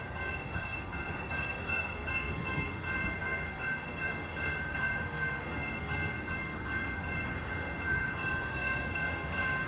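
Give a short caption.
Grade-crossing warning bell ringing on and on over a low rumble beside a stopped freight train.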